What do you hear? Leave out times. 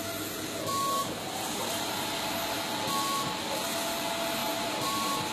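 Large-format inkjet banner printer printing, its print-head carriage shuttling back and forth across the media. The carriage drive whines with a lower, longer tone alternating with a short higher tone.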